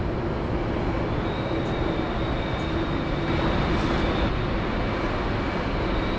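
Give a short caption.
Steady industrial drone of running machinery, carrying a couple of constant high whining tones.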